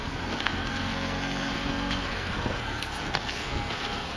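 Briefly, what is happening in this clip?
Small outboard motor of a coaching launch running.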